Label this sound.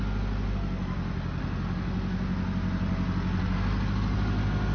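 tractor engine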